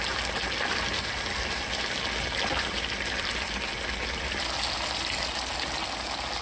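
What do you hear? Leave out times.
Pork ribs braising in a pan.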